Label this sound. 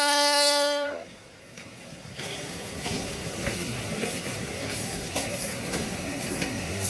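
diesel locomotive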